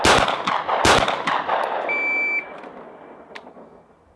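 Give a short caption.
A shot-timer beep starts the string.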